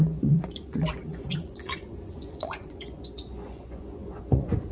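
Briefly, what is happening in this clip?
Water dripping and splashing in a stainless steel kitchen sink as a frozen walleye fillet is dunked and waggled, with clicks and taps of steel needle-nose pliers and the fillet against the sink.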